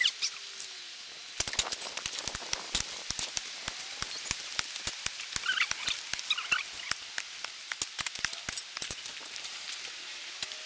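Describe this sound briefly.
Hand tools digging dry dirt: shovels, a rake and a pick scraping and striking soil and stones, heard as a dense, uneven run of sharp clicks and scrapes.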